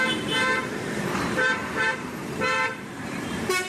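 A vehicle horn tooting in short beeps, mostly in pairs, about six times, with a different, brighter-toned horn near the end. Road traffic runs underneath.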